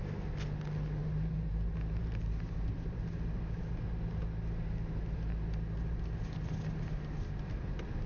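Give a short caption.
Car driving slowly on a snowy road: steady low road and engine rumble, with the engine note holding steady for a stretch.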